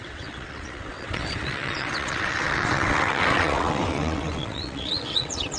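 A vehicle passing by, its noise swelling to a peak about three and a half seconds in and then fading, with short, high chirps from coleiros (double-collared seedeaters) before and after it.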